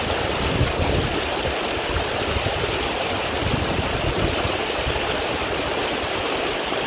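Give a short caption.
A low rumble.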